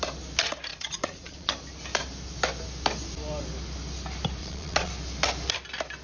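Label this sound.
scrap metal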